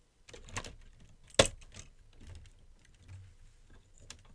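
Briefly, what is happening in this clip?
LEGO plastic pieces clicking and clattering as leaf and branch elements are snapped onto a model, with a handful of louder snaps among lighter rattling of the plastic leaves.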